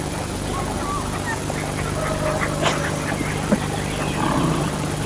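Cocker spaniel puppies whimpering faintly, a scatter of short, thin squeaks over a steady low hum.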